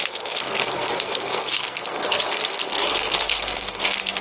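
Foil-lined wrapper of a wedge of blue cheese crinkling and crackling as it is torn open by hand, a dense run of small crackles.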